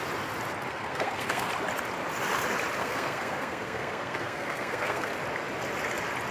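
Fast-flowing river rushing past a rocky bank: a steady wash of water noise.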